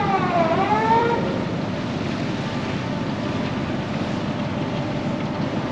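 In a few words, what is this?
ship engine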